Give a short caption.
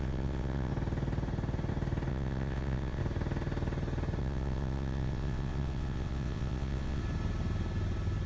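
Helicopter cabin noise in flight on approach to land: a loud, steady drone of rotor and turbine, with a few thin, steady whines above it.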